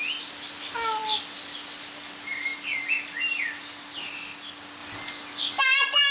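Small birds chirping in the background with short, scattered calls. Near the end come two short, loud, high-pitched vocal calls with a wavering pitch.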